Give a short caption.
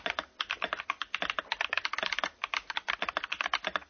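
Fast typing on a Tom680 mechanical keyboard with lubed Akko CS Lavender Purple tactile switches, PBT keycaps and a foam-filled case: a steady stream of keystrokes, broken by brief pauses.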